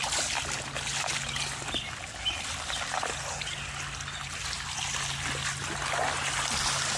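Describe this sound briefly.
Water from a running garden hose splashing into a plastic wading pool and spilling over its rim, as a dog bites and splashes at the stream, with continual spatters of water.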